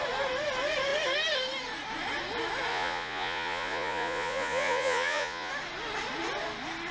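Radio-controlled off-road model racing cars running around a dirt track, their motors rising and falling in pitch over and over as they speed up and slow for the corners.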